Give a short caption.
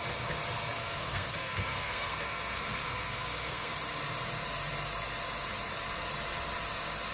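KitchenAid stand mixer running with its wire whisk beating an Italian meringue until it whips up stiff.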